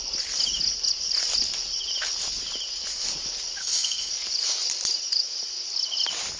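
Insects chirping in a steady high-pitched chorus, with short chirps repeating over it, while footsteps move through grass and undergrowth. Two sharp clicks come a little after four and a half seconds in.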